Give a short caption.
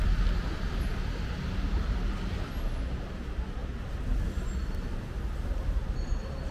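Street traffic.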